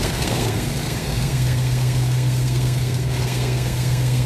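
Car cabin while driving in heavy rain: a steady rush of rain and wet-road noise. About one and a half seconds in, a steady low drone comes in and holds.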